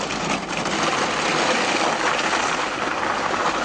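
A CRT television's plastic casing scraping and grinding along asphalt as it is dragged behind a car on a rope: a steady, coarse, rattling scrape that grows louder about a second in.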